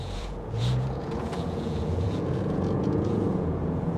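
Cabin noise of a Range Rover Evoque's 2.0 TD4 four-cylinder diesel under way, the engine drone and road rumble growing louder as the car picks up speed, with a couple of short knocks in the first second.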